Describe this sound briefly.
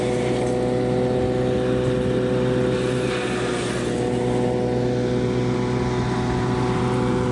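Tractor engine running steadily under load, driving a Fimaks forage harvester that chops maize stalks and blows them into a trailer: a loud, continuous machine drone with strong steady tones.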